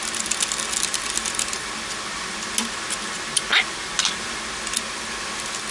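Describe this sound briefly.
Light metallic clicking and tapping of a hand wrench loosening a bolt on a Honda 125 Twin's cylinder head.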